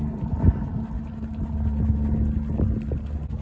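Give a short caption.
Wind rumbling on the microphone and the soft scrub of a soapy detailing brush on car paint and trim.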